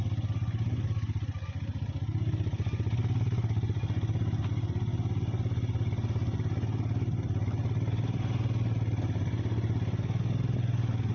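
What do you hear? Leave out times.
Motorcycle engine running at low road speed on a rough gravel road, a steady low hum of rapid pulses.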